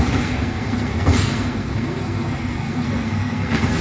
Sound effects > Vehicles
VEHTruck-Samsung Galaxy Smartphone, CU Garbage, Approach, Picking Up Trash, Pull Away Nicholas Judy TDC
A garbage truck approaching, dispensing trash out of a trash can into the truck and pulling away.
drive, garbage-truck, Phone-recording, out, dispense, away, pull-away, can